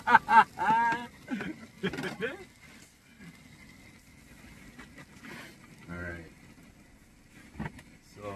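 A person laughing in quick bursts, then a few words. After that it is quiet, with a faint steady tone, two short voice sounds and a single click.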